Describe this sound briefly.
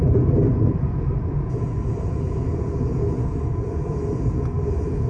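Amtrak Southwest Chief passenger train rolling across a steel truss bridge, heard from inside the car: a heavy rumble with clattering from the wheels.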